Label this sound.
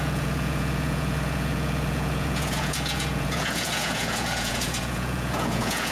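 wood chipper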